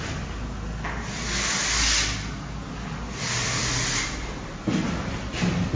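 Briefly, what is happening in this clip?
Chalk scraping on a blackboard as long vertical lines are drawn.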